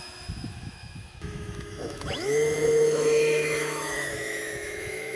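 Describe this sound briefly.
Radio-controlled model T-28's electric motor and propeller whining in flight, the pitch rising and falling with the throttle.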